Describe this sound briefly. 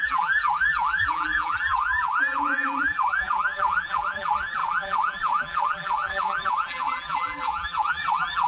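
Fire truck siren and horn: a loud horn blast.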